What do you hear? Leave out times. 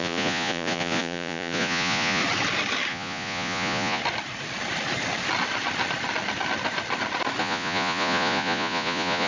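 Band saw running and cutting through wooden boards, a steady, dense saw noise.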